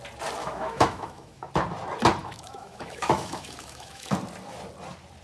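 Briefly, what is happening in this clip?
Metal ladle splashing and scooping through raisins soaking in a large aluminium basin of water.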